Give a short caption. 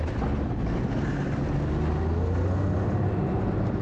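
A vehicle's engine running while driving over a snowy track, its pitch rising and falling with the throttle, over a steady rush of wind and road noise.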